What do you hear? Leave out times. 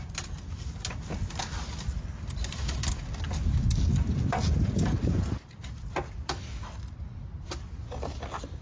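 Scattered metal clicks and clanks of a truck's front brake caliper and bracket being refitted by hand.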